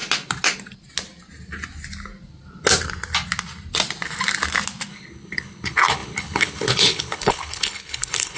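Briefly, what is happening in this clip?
Hands crinkling and tearing open a small shiny plastic wrapper around a little toy figure, with several sharp clicks spread through.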